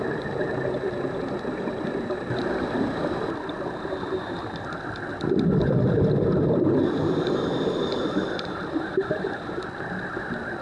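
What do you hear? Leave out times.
A scuba diver breathing through a regulator, heard underwater from the camera.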